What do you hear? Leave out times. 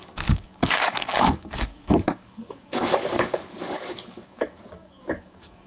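Wrapping and cardboard of a hobby box of foil-wrapped hockey card packs being torn open and the packs pulled out and set down.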